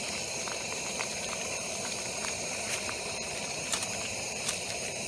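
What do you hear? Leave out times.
Water at a rolling boil in an aluminium pot, bubbling steadily.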